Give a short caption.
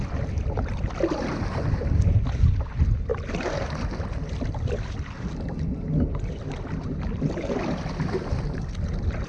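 Wind rumbling on the microphone, with water splashing around a kayak.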